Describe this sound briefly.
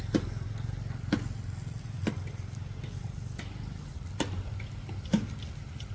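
A motor running steadily.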